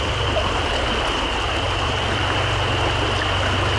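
A river running steadily: an even rush of water flowing over a rocky riffle.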